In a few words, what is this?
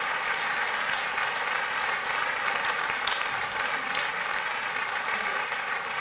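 audience applause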